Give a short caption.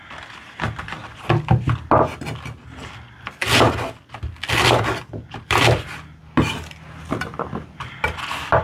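Chef's knife slicing through stalks of Korean large green onion and knocking on a wooden cutting board.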